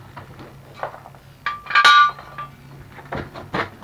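Metal clinks and knocks of hands-on work with tools and steel parts on a mobility scooter, with one loud ringing metallic clank about two seconds in, over a low steady hum.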